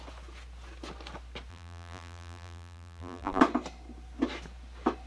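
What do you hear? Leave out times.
Rummaging through a bin of housewares: scattered soft knocks and rustles.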